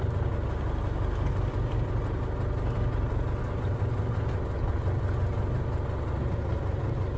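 Fishing boat's inboard engine idling steadily, a constant low hum.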